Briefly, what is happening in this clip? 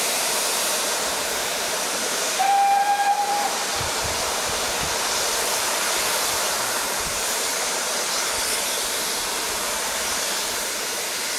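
Steady rushing noise of a steam-hauled train running, heard from an open carriage window.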